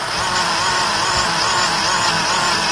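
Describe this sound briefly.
Water splashing briefly as a hand stirs it.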